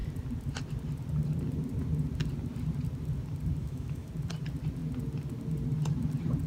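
Pages of a paperback coloring book being turned by hand: about four short, crisp papery flicks spaced a second or two apart, over a low steady background hum.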